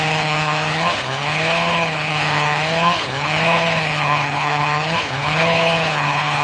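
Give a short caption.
Homemade engine-driven circular saw bench ripping mahogany boards. The engine and the blade's whine drop in pitch each time the wood bites into the blade.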